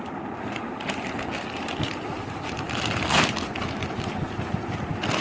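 A plastic courier mailer bag crinkling and rustling as it is cut and pulled open by hand, with one louder crinkle about three seconds in.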